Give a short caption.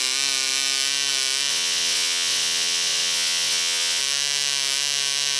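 P.A.W. 149 model diesel (compression-ignition) engine running on a test stand.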